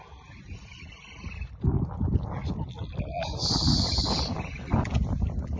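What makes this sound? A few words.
wind noise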